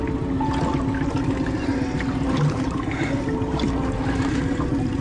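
Water slopping and gurgling against the hull of a small boat on the sea, with wind on the microphone.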